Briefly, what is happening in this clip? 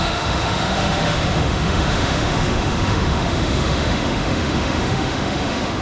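Quadcopter fishing drone's propellers whining steadily as it climbs away overhead carrying a fishing line, over a low, steady rumble.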